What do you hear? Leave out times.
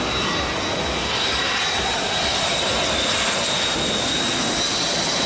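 Rear-engined jet airliner on landing approach: a steady jet rush that grows louder.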